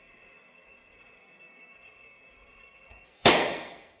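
Oxyacetylene rosebud torch flame burning with a steady hiss, then a single loud, sharp pop about three and a half seconds in that dies away quickly.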